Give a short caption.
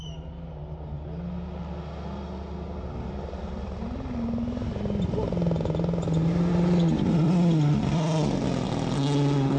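Rally car engine at speed along the stage.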